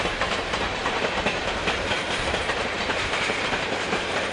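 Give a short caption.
NS class 1200 electric locomotive 1202 hauling a train of Intercity carriages past, its wheels clicking steadily over the rails and points.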